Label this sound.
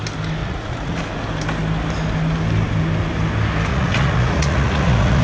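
car engine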